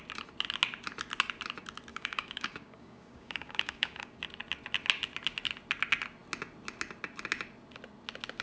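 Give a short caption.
Typing on an HH60 custom 60% mechanical keyboard with lubed Lilac linear switches, a POM plate and PBT keycaps.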